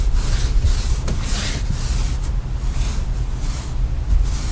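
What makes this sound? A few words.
scrub brush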